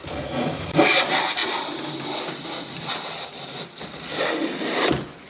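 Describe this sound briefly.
A restored vintage Stanley hand plane taking one long pass along the edge of a board.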